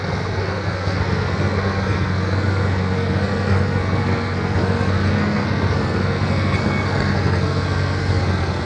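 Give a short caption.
Fendt tractor's diesel engine working hard under heavy load, pulling a mounted plough through deep soil.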